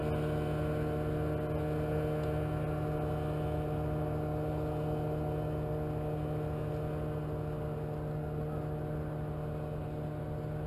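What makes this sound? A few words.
motorboat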